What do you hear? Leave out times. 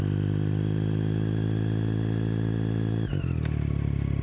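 2012 Triumph Street Triple 675R's inline-three engine through a MASS aftermarket exhaust, running at low, steady riding revs that sag and pick up again.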